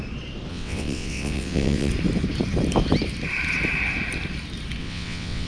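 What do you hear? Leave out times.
Outdoor noise on a fishing kayak drifting on a lake: a steady low rush of wind and water.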